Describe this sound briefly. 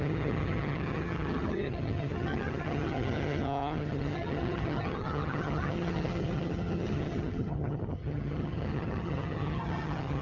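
Road traffic passing close by on a highway, cars and trucks going past with a steady low engine and tyre rumble. People's voices break in over it now and then.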